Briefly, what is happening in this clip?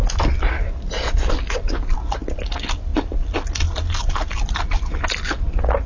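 Close-miked chewing and biting of pizza with a crisp crust: an uneven, continuous run of crunchy clicks and wet mouth sounds.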